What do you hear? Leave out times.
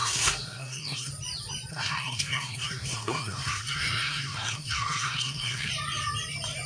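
Chickens clucking and small birds chirping in the background, over a steady low hum. Scattered sharp clicks and rustles come from electrical cable being handled and stripped.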